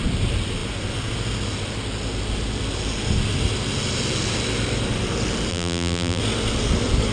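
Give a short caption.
Wind buffeting the microphone.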